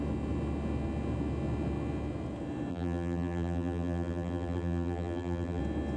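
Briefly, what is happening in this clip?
Boeing 737-800 cabin noise during the climb: the CFM56-7B turbofans' steady drone with a whine of several steady fan tones, heard from a window seat beside the engine.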